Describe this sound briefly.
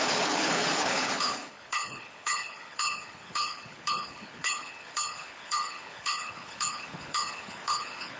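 PKP EN57 electric multiple units passing close by at speed, wheels knocking over the rail joints.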